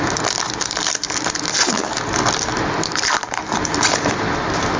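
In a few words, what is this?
card pack wrapper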